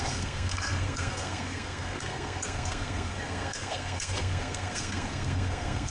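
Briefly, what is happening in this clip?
A perforated steel spatula scrapes and clinks against an aluminium kadhai as poha is stirred, making irregular metallic clicks. A steady low hum runs underneath.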